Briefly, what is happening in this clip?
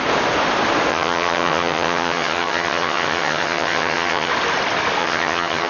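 Water falling and rushing over rocks, a steady full hiss.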